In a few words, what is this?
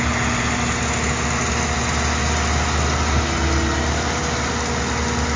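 engine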